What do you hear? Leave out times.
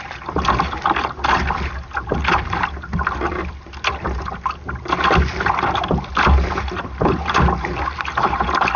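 Water rushing and slapping along the hull of a sailing yacht under way: a steady noise broken by frequent short splashes, over a low fluttering rumble.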